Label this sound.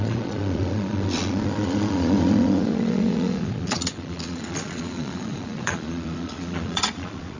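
lathe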